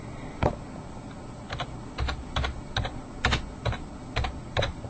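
Computer keyboard being typed on: a string of irregular keystrokes entering a short search phrase, a few keys a second, after a single sharper click about half a second in.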